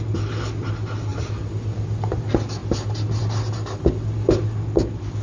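Handwriting: a writing tip scratching and tapping on the writing surface, with several sharp taps, the loudest about four and a half and five seconds in, over a steady low hum.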